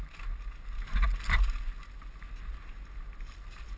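Mountain bike rolling fast down a rough dirt trail: a steady low rumble of wind on the helmet camera's microphone, with two sharp knocks from the bike jolting over bumps about one and a half seconds in.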